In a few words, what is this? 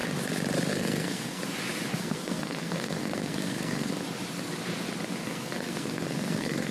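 cat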